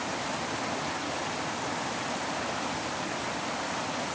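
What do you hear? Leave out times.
Steady, loud rushing of a mountain creek's whitewater rapids tumbling over boulders.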